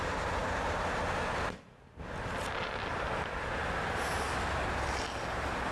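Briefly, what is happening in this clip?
Steady outdoor background rumble and hiss.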